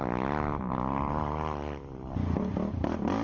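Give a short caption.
Yamaha YFZ450R quad's single-cylinder four-stroke engine, bored out to 478 cc with a ported head and DASA exhaust, heard from on board as it is ridden hard: it revs up and drops back over and over as the throttle is opened and shut and the gears are changed.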